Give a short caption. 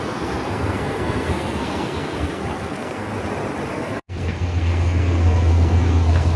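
Ocean surf washing over a rocky reef, with wind buffeting the phone's microphone.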